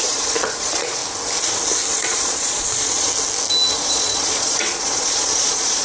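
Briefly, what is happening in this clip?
Rice and egg sizzling in hot oil in a nonstick wok, stir-fried with a wooden spatula that scrapes and knocks against the pan in frequent short clicks.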